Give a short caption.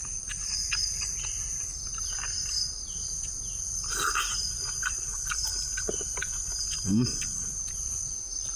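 Steady, high-pitched chorus of insects, cricket-like, ringing without a break.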